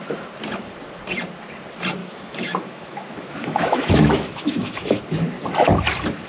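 Irregular knocks and thumps of a person shifting about in an aluminium fishing boat, against the hull and gunwale. Faint clicks at first, then louder and heavier knocks in the second half.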